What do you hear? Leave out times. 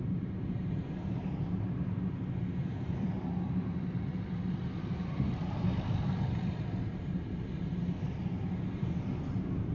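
Steady engine and road rumble heard inside a small car's cabin as it drives along a city street. A few brief louder sounds come through at intervals.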